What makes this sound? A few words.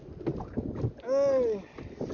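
human voice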